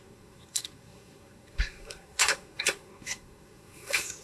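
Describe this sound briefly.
Scattered small plastic clicks and taps from handling a PSP UMD game disc and the PSP handheld.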